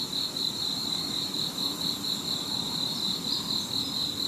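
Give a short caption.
An insect trilling steadily in a fast, unbroken, high-pitched pulse.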